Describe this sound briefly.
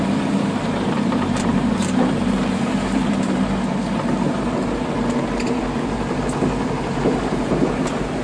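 Car driving slowly on a gravel road, heard from inside the cabin.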